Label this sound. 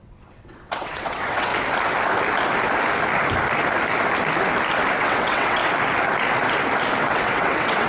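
applause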